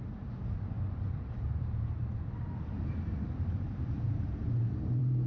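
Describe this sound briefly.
City street traffic.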